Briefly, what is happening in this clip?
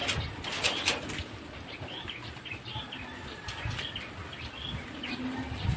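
Small birds chirping repeatedly in short calls, over an uneven low rumble.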